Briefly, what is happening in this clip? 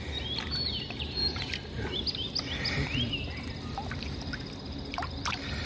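Water lapping, splashing and dripping around a wooden dugout canoe while a gill net is lifted out of the river, with scattered sharp clicks and knocks. Birds chirp and sing over it throughout.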